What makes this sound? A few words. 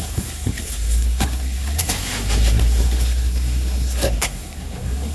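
forklift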